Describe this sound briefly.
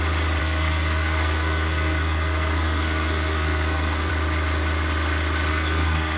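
John Deere 1025R compact tractor's three-cylinder diesel engine running steadily at an even speed, with a strong low hum.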